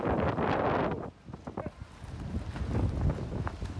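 Strong storm wind gusting over the microphone: a loud rushing gust in the first second, then lower, irregular rumbling buffets later on.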